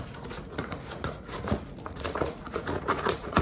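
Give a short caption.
Packaging crinkling and rustling as it is handled, with dense, irregular crackles throughout.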